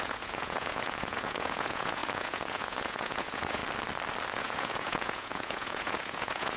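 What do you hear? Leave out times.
Heavy thunderstorm rain: a dense, steady patter of close drop impacts.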